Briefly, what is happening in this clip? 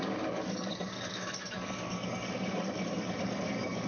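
Drill press running with a steady motor hum while its twist bit bores through 1-inch square steel tubing, the scraping of the cut over the hum.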